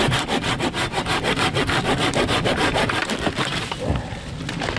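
Hand saw cutting through a branch of a fallen tree in quick, even strokes that tail off about four seconds in.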